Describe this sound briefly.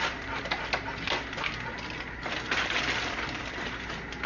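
Frozen broccoli florets shaken from a crinkly plastic bag onto metal sheet pans of cubed squash and sweet potato: an irregular run of crackles from the bag and clicks of the florets landing.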